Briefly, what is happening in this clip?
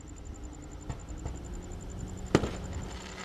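Aerial firework shells bursting.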